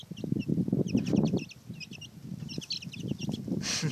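Young chicks peeping in quick runs of short, high, falling chirps, over the scuffling and wing-fluttering of a chick dust bathing in loose dirt. The scuffling is loudest about a second in and again near the end.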